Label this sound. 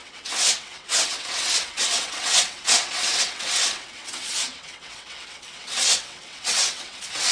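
servo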